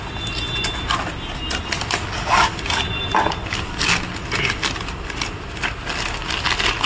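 Cardboard parts box being cut and torn open by hand, then a plastic bag crinkling as the new ignition coil is drawn out: a string of small scratches and clicks, the sharpest about three seconds in.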